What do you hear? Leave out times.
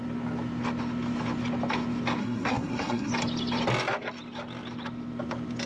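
Clicks, knocks and rattles of hand tools and a metal floodlight mounting strap being fastened under a vinyl soffit, over a steady low hum.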